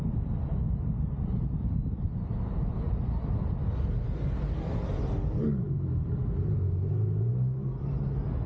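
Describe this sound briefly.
Steady low rumble of a car driving, wind and road noise on the microphone.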